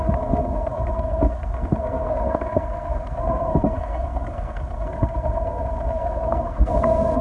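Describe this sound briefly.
Underwater ambience picked up by a phone submerged while snorkeling: a muffled low rumble with a steady two-note hum and scattered small clicks and pops.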